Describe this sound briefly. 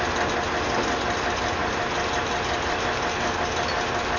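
An engine running steadily.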